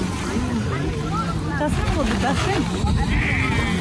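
Voices of people talking and calling in the background, with no clear words, over a steady low rumble. A thump sounds about three seconds in.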